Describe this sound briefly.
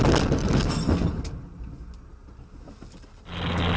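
Car crash.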